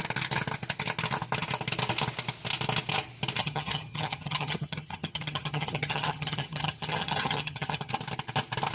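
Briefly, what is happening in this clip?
Commercial popcorn machine's 8-ounce kettle popping corn: a dense, irregular crackle of kernels popping, with popped corn clattering out of the kettle, over the steady hum of the machine's motor.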